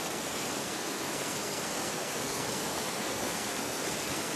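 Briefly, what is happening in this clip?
Steady rushing of a waterfall and fast river current, a loud, even wash of water noise with no breaks.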